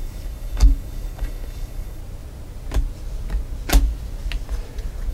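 A few faint, scattered clicks and taps of trading cards being handled and set down on a tabletop, the sharpest about four seconds in.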